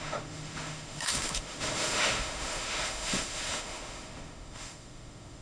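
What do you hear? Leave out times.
A handful of separate knocks and thuds.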